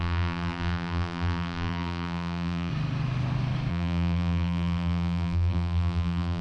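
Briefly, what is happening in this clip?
A motor running steadily, a constant low hum over low rumbling noise.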